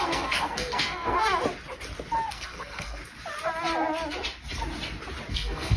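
Newborn golden retriever puppies squeaking and crying in short, high, wavering calls, with two longer cries, one at the start and one about three and a half seconds in.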